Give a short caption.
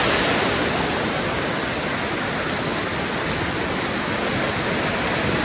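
Sea waves washing onto a beach.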